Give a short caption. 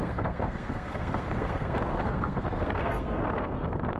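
Lada Niva engine revving hard under full throttle on a steep dirt climb.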